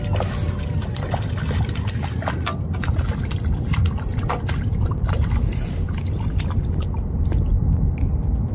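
Water trickling and dripping, with irregular small splashes and sharp ticks over a low rumble.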